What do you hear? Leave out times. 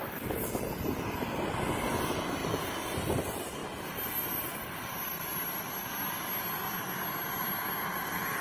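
The turbine engine of a radio-controlled Saab Viggen model jet running at low power as the model taxis.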